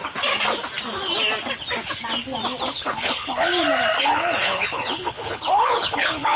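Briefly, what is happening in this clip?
Several chickens clucking, their calls overlapping.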